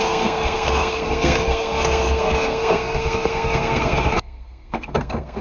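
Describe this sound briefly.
Vacuum cleaner running steadily with a constant whine, its hose nozzle sucking grit and debris off car floor carpet.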